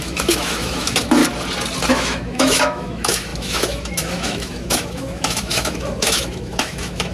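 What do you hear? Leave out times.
Serving utensils clinking and scraping against metal buffet pans and dishes while food is dished up, a run of irregular sharp clinks and clatters over a steady low hum.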